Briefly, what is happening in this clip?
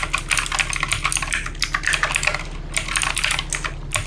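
Fast typing on a computer keyboard: a rapid, uneven run of key clicks.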